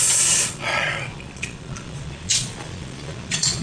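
A person eating a salted-crab salad makes loud slurping and sucking mouth noises, with a long noisy intake about a second long near the start. A few sharp clicks follow, about two and a half and three and a half seconds in.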